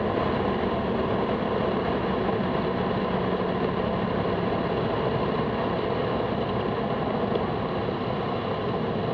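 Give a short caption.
Cessna 172's piston engine and propeller running steadily at low power as the plane lands and rolls out, heard from inside the cabin.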